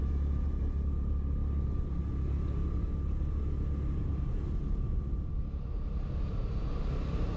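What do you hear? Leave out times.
Steady low rumble of a moving vehicle that carries the camera: engine running with wind on the microphone.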